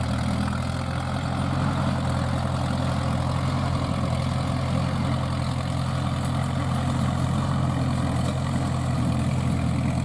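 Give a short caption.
Engine of a homemade crawler-track rotary tiller running steadily under load while its rotary tiller churns dry soil.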